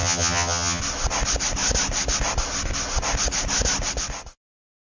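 Felt-tip marker scribbling fast back and forth, coloring in, in quick even strokes several times a second. It stops abruptly about four and a half seconds in.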